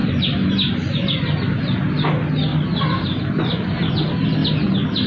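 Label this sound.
bird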